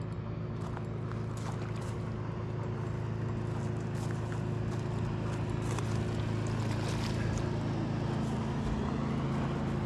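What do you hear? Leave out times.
A motorboat's engine running with a steady hum, growing steadily louder as it approaches.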